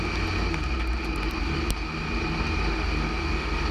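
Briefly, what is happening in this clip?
A dirt-track stock car's V8 engine running under racing load, heard loud and steady from inside the cockpit.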